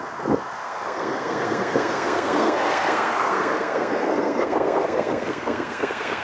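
A car passing close by on a city street, its tyre and engine noise swelling to a peak about two and a half to three and a half seconds in and then fading, over the steady sound of traffic.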